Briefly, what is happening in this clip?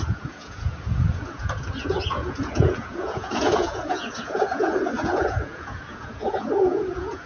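Domestic pigeons cooing faintly, on and off.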